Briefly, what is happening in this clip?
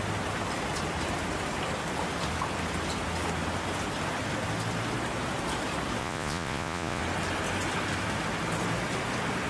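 Steady rain falling, with scattered single drop ticks.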